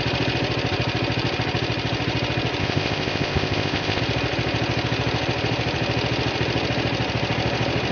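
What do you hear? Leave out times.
Small mini bike engine running steadily.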